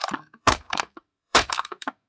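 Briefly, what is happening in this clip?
Stiff clear plastic blister packaging crackling as it is handled and pulled apart.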